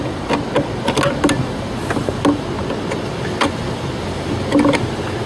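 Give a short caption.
Irregular clicks and light knocks of plastic air intake ducting and hose being handled and pushed into place on a Citroen C15 engine, with the engine off.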